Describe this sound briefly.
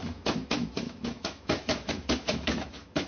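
Crumpled paper towel dabbed rapidly onto acrylic-painted watercolor paper on a tabletop, to stipple texture into the paint.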